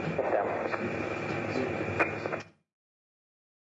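Steady noisy background of the pilot–air traffic control radio recording, with a thin high whine running through it and a sharp click about two seconds in. It stops abruptly a little before three seconds in, leaving dead silence.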